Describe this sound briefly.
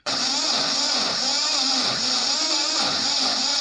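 Six-blade rechargeable portable juice blender switched on.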